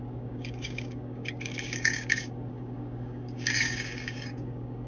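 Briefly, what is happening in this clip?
Small metal relay contacts, silver-tipped on brass, poured into a plastic box in several short clattering bursts.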